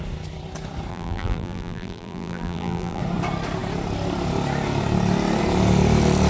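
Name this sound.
motorcycle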